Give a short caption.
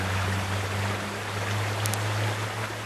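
Creek water running over rocks, a steady rushing.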